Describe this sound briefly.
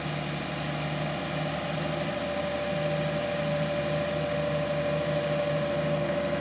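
New Holland T9.450 four-wheel-drive tractor's six-cylinder diesel engine running steadily under load, pulling an anhydrous ammonia side-dress toolbar, with a steady whine through it. It grows louder as the tractor comes closer.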